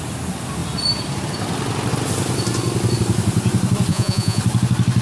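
A motorcycle engine running with a fast, low pulsing beat, growing steadily louder and loudest near the end.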